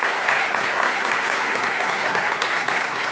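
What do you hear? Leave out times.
Audience applauding steadily: a dense mass of many hands clapping at once.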